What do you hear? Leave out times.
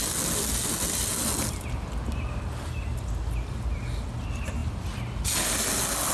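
Garden hose spray nozzle spraying water onto a car in two bursts.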